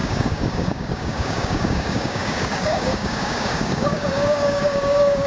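Rushing water and wind buffeting the microphone as riders slide down an open water slide. About four seconds in, a rider lets out one long held yell.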